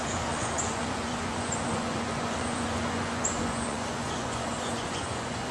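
Backyard ambience: a steady hiss with a low steady hum underneath, and a few faint, very short high-pitched bird chirps now and then.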